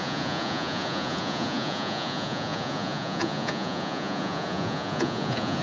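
Steady hiss of wind and water on open sea, with a few short clicks a little past halfway and again near the end.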